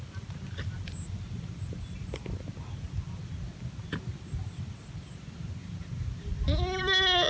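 A goat bleating once near the end, a short, quavering call lasting under a second.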